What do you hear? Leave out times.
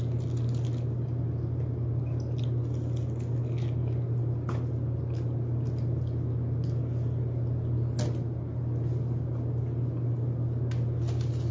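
Close-up eating of broasted fried chicken: irregular bites and wet chewing sounds, over a steady low hum.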